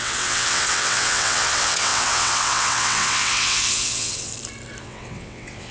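Carbonated diet ginger ale fizzing in a plastic cup held close to the microphone: a steady hiss of popping bubbles that fades out about four seconds in, with one sharp click about one and a half seconds in.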